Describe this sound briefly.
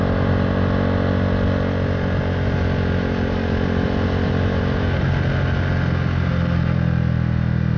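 KTM Duke 390's single-cylinder engine through an Akrapovic Racing Line exhaust, heard from the rider's seat while riding. Its note rises and falls with the throttle.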